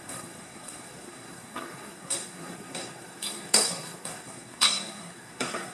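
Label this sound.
dishes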